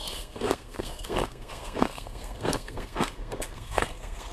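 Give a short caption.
A mouthful of crushed ice being bitten and chewed close to the microphone: a dense, irregular run of crisp crunches and crackles.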